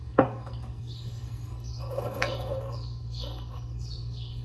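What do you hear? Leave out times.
Small birds chirping over and over in the background, in short falling notes.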